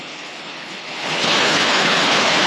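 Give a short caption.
Rushing water of a mountain brook and its cascades, a steady rush without any tone.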